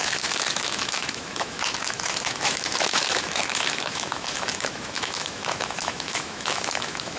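Plastic packaging crinkling and crackling as it is handled, in irregular bursts that are dense at first and grow sparser through the second half.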